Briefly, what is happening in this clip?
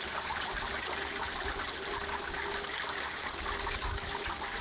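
The Rabnitz, a small stream, flowing and trickling steadily over its bed, with a few brief low rumbles.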